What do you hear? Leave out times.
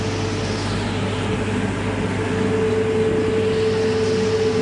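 Coffee roaster running: the cooling tray's motor-driven stirring arms and cooling fan give a loud, steady hum while roasted beans are turned.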